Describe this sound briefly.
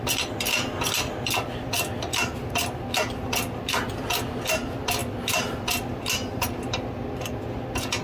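Hydraulic shop press being pumped.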